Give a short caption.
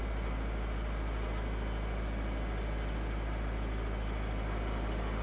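Kubota compact tractor's diesel engine running steadily, close to the microphone.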